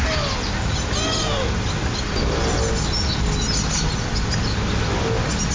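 Small songbirds chirping with short, high calls, a few lower arching whistles about a second in, over a steady low rumble.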